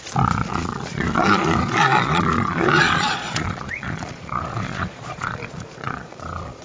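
A group of pigs grunting and squealing at feeding time, busiest in the first half and tailing off toward the end.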